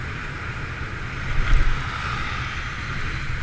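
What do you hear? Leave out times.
Ride noise from an e-bike on wet pavement.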